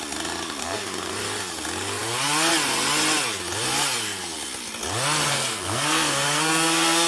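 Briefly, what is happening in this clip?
Two-stroke petrol chainsaw cutting into wood. Its engine pitch swoops up and sags several times as the chain bites under load.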